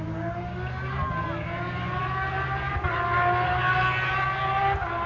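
Porsche 997 GT3 rally car's flat-six engine under hard throttle, its pitch climbing and stepping at gear changes.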